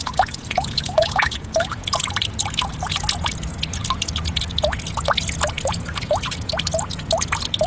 Slow trickle of the fountain on a cold morning, watching two men doing Tai Chi exercises in the sun.
Zoom H4n